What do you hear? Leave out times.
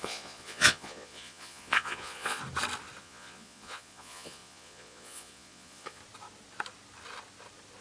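Scraping and rustling as a TV circuit board and tools are handled while a small electrolytic capacitor is desoldered, in several short bursts.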